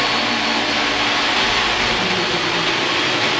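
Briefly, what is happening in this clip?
Turbine-powered 1:5 scale Vario-Helicopter Bell 430 model helicopter lifting off and flying: a steady, high turbine whine over the rotor's noise, with lower tones that waver up and down.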